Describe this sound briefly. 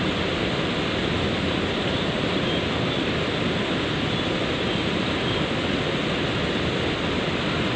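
Steady rushing of river water, typical of water pouring over a weir, unbroken throughout.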